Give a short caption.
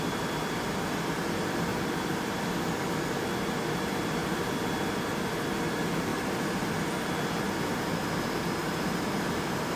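Steady hum and hiss of a stationary London Underground 1973 Stock Piccadilly line train, its onboard equipment running while it stands at the platform, with faint high steady whines.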